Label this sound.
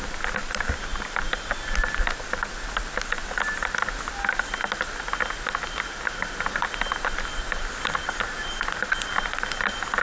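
rain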